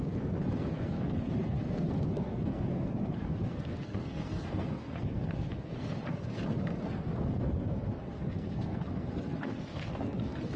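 Wind rumbling on the microphone, with small splashes and water lapping as a kayak is paddled.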